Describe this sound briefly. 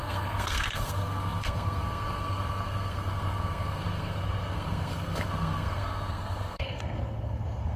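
Small solar-powered exhaust fan running.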